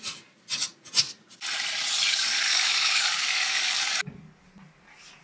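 A few sharp knife strokes chopping red onion on a wooden cutting board, then pork pieces sizzling loudly in hot oil in a pan, the sizzle cutting off suddenly about three and a half seconds in.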